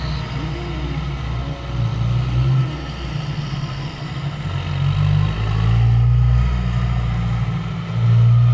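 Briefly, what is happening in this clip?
Diesel engines of large farm tractors driving past one after another in a procession, a steady low rumble.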